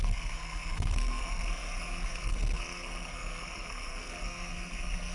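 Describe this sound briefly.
Sport bike engine at speed on a racetrack, under heavy wind noise on the bike-mounted microphone. It holds a steady note through a long corner with a few short knocks.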